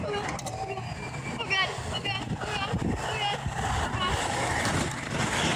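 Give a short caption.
Roller-coaster riders shrieking, yelling and laughing over the steady rush of wind and the rumble of the cars on the track.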